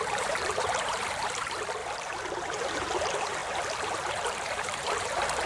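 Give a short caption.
Water falling from a fountain into a pond.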